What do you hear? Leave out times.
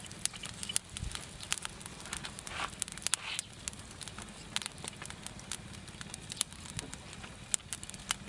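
Charcoal fire crackling and popping under a whole pig roasting on a spit, with irregular sharp pops throughout.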